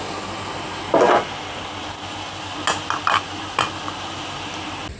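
Stainless steel lid on a wok clinking: a short scrape about a second in, then four sharp metallic clinks close together between three and four seconds in. Under them is a faint steady hiss from the covered, simmering crab curry, which cuts off near the end.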